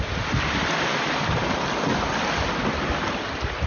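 Sea water washing and lapping in a steady hiss, with some wind buffeting the microphone.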